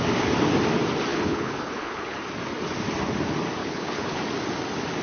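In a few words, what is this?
ocean waves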